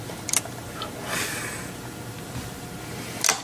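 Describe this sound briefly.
A paper takeout box being handled inside a plastic bin.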